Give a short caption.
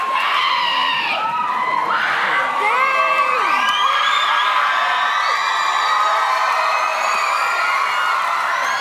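Studio audience cheering and screaming, many high voices whooping over one another.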